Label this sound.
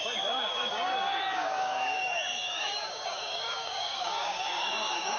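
crowd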